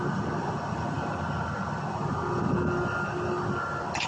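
A steady low background hum with a faint held tone, and one sharp click about four seconds in as the pump-action shotgun is handled while being wiped with a cloth.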